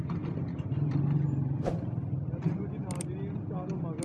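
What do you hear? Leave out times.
Small gasoline engine running steadily, driving a mechanical pestle that grinds sardai paste in a large bowl.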